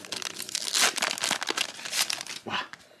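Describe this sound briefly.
Wrapper of a 1989-90 NBA Hoops card pack being torn open and crinkled in the hands.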